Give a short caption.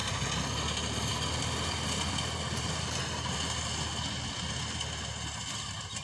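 Tractor engine running steadily while it pulls a reaper cutting standing wheat.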